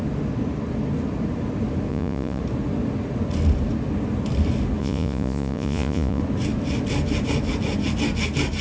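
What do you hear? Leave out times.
Hand saw cutting through a wooden block in rapid back-and-forth strokes.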